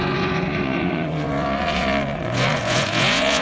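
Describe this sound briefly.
Desert-racing trophy trucks' V8 engines revving hard as the trucks race past over the sand, the engine pitch climbing and falling with the throttle and as each truck goes by.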